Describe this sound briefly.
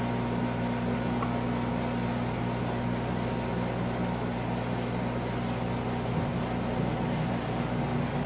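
Steady hum of a rolled-ice-cream machine's refrigeration unit running under the cold steel pan.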